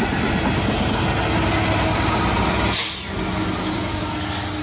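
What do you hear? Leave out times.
A freight train of covered hopper cars rolls past close by, its wheels running loudly on the rails.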